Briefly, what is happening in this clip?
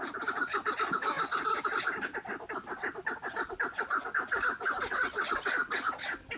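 Chukar partridges calling: long runs of fast, chattering chuck notes, the excited 'hıngırma' call of males calling against each other.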